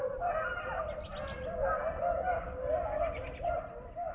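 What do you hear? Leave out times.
A pack of hunting beagles baying steadily with many overlapping voices, the sound of the hounds running a rabbit's trail.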